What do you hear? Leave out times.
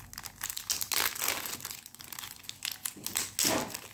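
Packaging crinkling and tearing as a parcel is unwrapped by hand, in irregular bursts.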